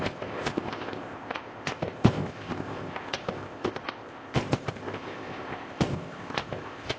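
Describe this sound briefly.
Fireworks display.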